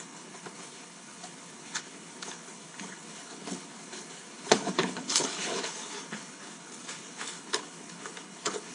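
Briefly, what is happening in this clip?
Plastic clicks and scraping from the aged 1994 plastic housing of a Mercedes SL500 instrument cluster being pried apart by hand, with thin metal pry tools under its locking tabs.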